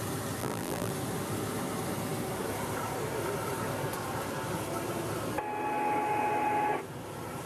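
Cessna 172 engine and propeller running, heard as loud, steady cabin noise with wind. About five and a half seconds in, a steady mid-pitched tone sounds for about a second and a half, then cuts off.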